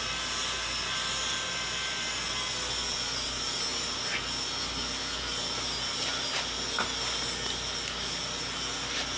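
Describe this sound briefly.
A steady whirring background hum with a few light knocks.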